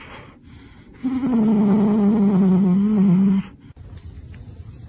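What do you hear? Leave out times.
A dog vocalizing.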